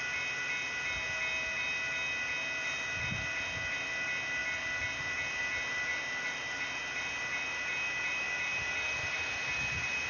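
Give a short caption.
Metra bilevel commuter train rolling past a grade crossing, its wheels rumbling and clacking over the rails.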